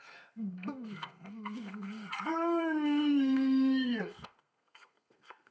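A voice stretching out a word in a wavering tone, then holding one long steady vowel for about two seconds. Near the end come faint squeaky scratches of a felt-tip dry-erase marker writing on a whiteboard.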